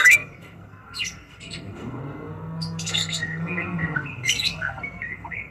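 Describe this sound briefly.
Yellow-vented bulbul calling.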